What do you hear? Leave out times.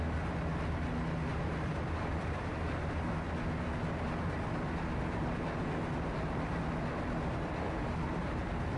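Container ship engine room machinery running: a loud, steady drone with a low hum beneath it.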